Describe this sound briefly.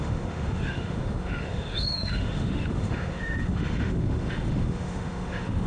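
Wind buffeting the microphone, a heavy rumble throughout.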